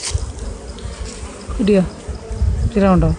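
Honeybees buzzing around a brood frame held up out of the hive during colony division, a steady hum with short voice sounds breaking in three times.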